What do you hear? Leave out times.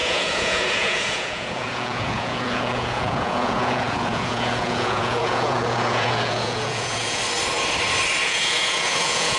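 Embraer E195 airliner's twin turbofan jet engines running at low power on the ground, a steady rushing drone.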